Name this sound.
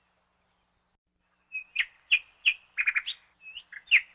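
bird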